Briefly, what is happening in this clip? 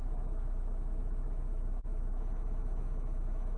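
Semi truck's diesel engine idling steadily, heard from inside the cab.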